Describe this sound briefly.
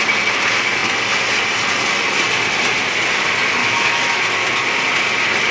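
Stone grist mill running, its millstones and drive making a steady mechanical noise.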